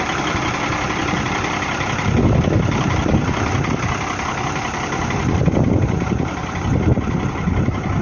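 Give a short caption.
Fiat 140.90 tractor's six-cylinder diesel engine idling steadily, with gusts of wind buffeting the microphone several times.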